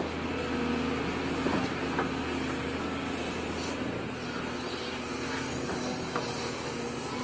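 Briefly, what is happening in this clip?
Volvo EC240B hydraulic excavator at work digging soil: its diesel engine runs steadily with a high whine over the hum. A few sharp knocks cut through.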